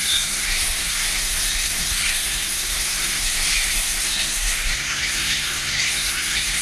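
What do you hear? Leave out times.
Steady, dense high-pitched hiss of natural outdoor background sound, with a few faint short chirps scattered through it.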